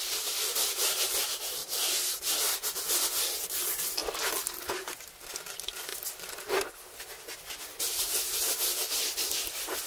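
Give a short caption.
Hands sprinkling a dry spice rub onto a raw steak and rubbing it into the meat, close up.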